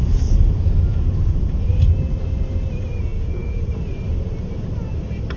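Car cabin noise as the car rolls slowly: a steady low rumble of engine and tyres heard from inside.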